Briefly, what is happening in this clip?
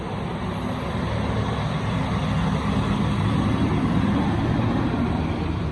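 A fire engine's diesel engine running as the truck drives slowly past on a city street, with other traffic underneath.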